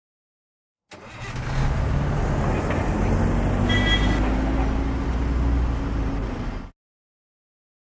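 A motor vehicle engine running with road noise, its pitch rising slowly as it revs. It starts abruptly about a second in and cuts off sharply about six seconds later.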